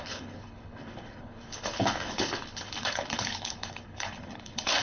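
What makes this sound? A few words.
plastic packaging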